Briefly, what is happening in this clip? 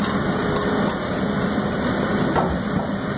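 Hydraulic scrap shear baler running under load.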